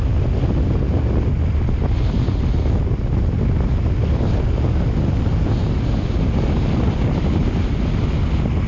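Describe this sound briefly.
Steady low rumble of noise, even in level throughout, heaviest in the bass.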